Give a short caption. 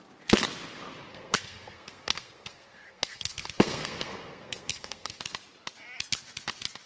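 Fireworks.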